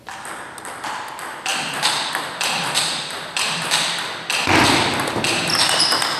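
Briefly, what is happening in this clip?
Table tennis rally: the ball clicks sharply off the rackets and the table in quick alternation.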